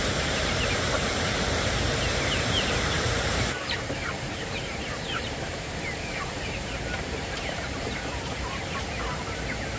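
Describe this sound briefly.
A flock of young chickens calling around the listener, many short, high peeps and clucks scattered throughout.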